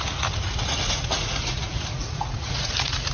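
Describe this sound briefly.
Dry leaf litter and twigs rustling and crackling as something moves through the undergrowth: a run of small, irregular crackles and snaps over a low, steady rumble.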